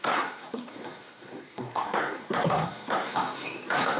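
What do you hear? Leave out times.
Table tennis ball clicking off the bats and a Cornilleau 740 table in rallies, many separate sharp knocks, with voices talking at times.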